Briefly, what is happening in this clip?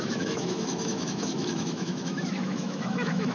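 A steady low hum with scratchy rubbing of a cloth and hands on excavator cab window glass.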